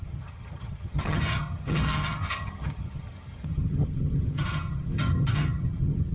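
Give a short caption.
Wind rumbling on the microphone, with scattered knocks and clanks from work on a utility trailer's tongue and hitch as it is unhitched and propped on a wooden post.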